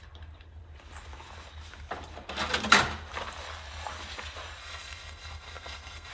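Sponge scrubbing a ceramic dinner plate in a sink of soapy water, with rubber-gloved hands swishing through the suds and small clicks of the plate against the sink. About two and a half seconds in comes a brief, louder splash as the plate is lifted and turned in the water.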